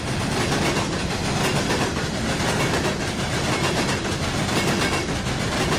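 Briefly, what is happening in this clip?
Coal train hopper cars rolling past close by: a loud, steady rumble and rush of steel wheels on rail, with regular clicks as the wheel sets pass.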